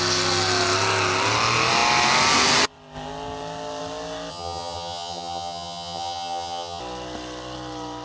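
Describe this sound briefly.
A pulling tractor's engine running flat out, very loud, as it hauls a weight-transfer sled down the track.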